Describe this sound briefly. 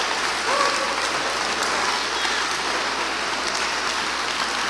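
Church congregation applauding steadily in praise, with a few voices calling out over the clapping.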